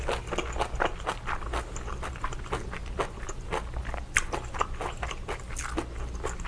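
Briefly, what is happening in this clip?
Close-miked chewing and biting of kimchi jjim, braised pork and kimchi: a steady run of small crunches and mouth clicks, with a few louder bites.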